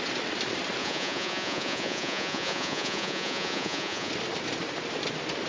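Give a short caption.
Heavy rain pouring down in a dense, steady rush.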